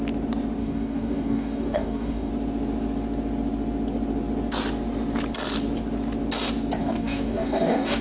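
A man tasting wine: a faint click about two seconds in, then a run of short, soft sips and slurps, about seven, from about halfway through. A steady low hum lies under it all.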